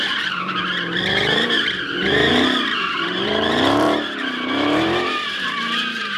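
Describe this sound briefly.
Dodge Charger spinning donuts.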